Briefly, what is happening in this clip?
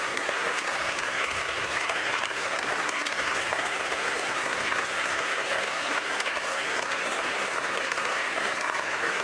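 Audience applause, a dense and even clapping that keeps up at a steady level the whole time.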